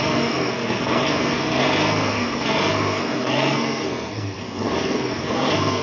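Kia minivan's engine revved in repeated throttle blips, with a valve rattle that grows as it revs: the oil pressure is low and the engine is starved of oil.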